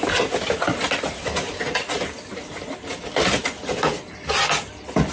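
Cardboard box and packaging being handled on a table: scattered light rustles and taps, with a few sharper knocks about three, three and a half and four and a half seconds in.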